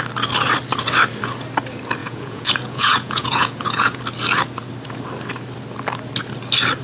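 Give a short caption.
Close-up chewing of soft blended ice pressed into small chunks: crisp crunching that comes in bursts, with short pauses between them.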